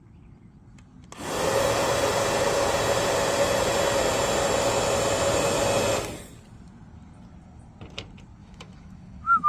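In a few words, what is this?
bubble gun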